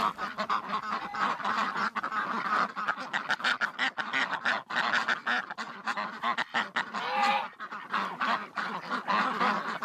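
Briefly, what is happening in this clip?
A flock of domestic Pekin and Rouen ducks quacking, many loud calls overlapping without a break.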